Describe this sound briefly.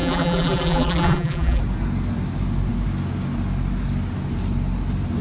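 Standing steam locomotive giving off a steady loud hiss over a low mechanical hum.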